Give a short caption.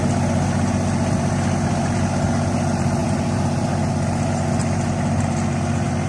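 Compact tractor's engine running steadily while it drives a rear-mounted rotary tiller through the soil, slowly fading a little as it moves away.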